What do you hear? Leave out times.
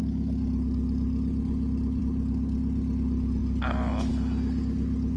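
Car engine idling steadily, a low even drone that neither rises nor falls.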